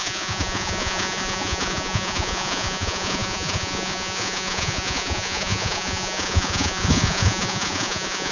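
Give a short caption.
Seljalandsfoss waterfall heard from behind the falling water: a loud, steady rush of water plunging into the pool.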